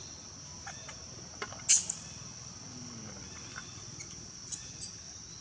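Steady high-pitched drone of insects, with a short, sharp, very high call about one and a half seconds in as the loudest sound, and a couple of fainter brief calls near the end.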